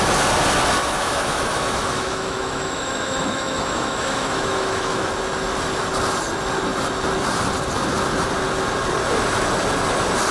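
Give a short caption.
In-flight sound from a camera on the nose of an AXN Floater Jet RC foam plane: a steady rush of wind noise with the faint hum of its electric pusher motor and propeller.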